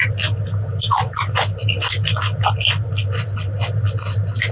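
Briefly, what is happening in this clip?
Close-miked chewing and biting of crisp fresh fruit, with sharp crunching clicks throughout.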